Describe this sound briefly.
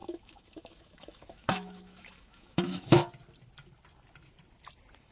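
Aluminium bowl knocking against the rim of a pot of freshly caught small fish, each knock ringing briefly, with water and fish splashing and trickling as the bowl is tipped out.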